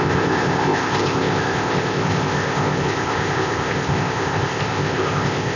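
A pot of pancit canton broth with vegetables and sausage simmering on a gas stove, a steady bubbling hiss.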